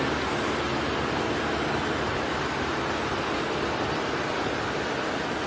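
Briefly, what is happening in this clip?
A self-loading concrete mixer's diesel engine runs steadily while its rotating drum tips out wet concrete.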